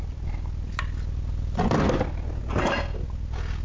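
Metal parts and tools handled during work on a Land Rover Defender 90's rear axle: a sharp click about a second in, then two short scraping clatters, over a steady low hum.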